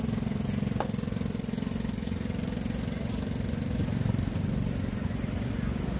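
A small engine idling steadily as a low rumble. A cleaver knocks on a wooden chopping block about half a second in and twice near the end, cutting roast duck.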